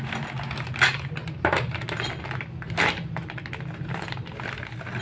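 Clear plastic bag crinkling and the steel sprockets of a mountain-bike cassette clinking as it is handled, with three sharper clinks about a second in, just before two seconds and about three seconds in.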